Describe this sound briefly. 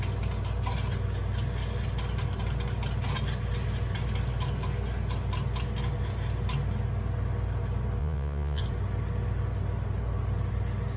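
Metal takoyaki picks clicking and scraping rapidly against the holes of a takoyaki grill as the balls are turned, over a steady low hum.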